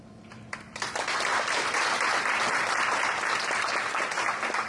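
Audience applauding at the end of a talk. The clapping starts about a second in and fades out near the end.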